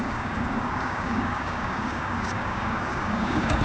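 Steady outdoor background hiss with a faint wavering low hum, and a few soft knocks shortly before the end.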